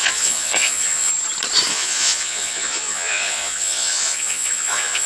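A wooden ladle clicking a few times against a clay pot while chicken pieces are lifted out of the soup, with a steady high insect trill behind.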